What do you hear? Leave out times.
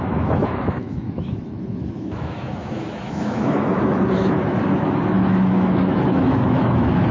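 A truck passing on the highway.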